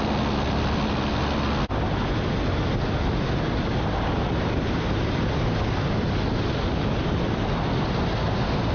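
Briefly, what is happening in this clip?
Walter Minor 4-III four-cylinder inverted inline engine of a Bücker Jungmann biplane running steadily in flight, mixed with heavy wind noise over a wing-mounted microphone.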